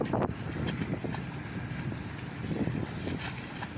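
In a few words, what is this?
wind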